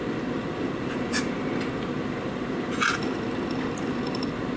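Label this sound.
switch parts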